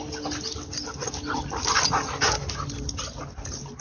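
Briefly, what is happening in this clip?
Dogs play-wrestling at close range: scuffling and rustling on dirt.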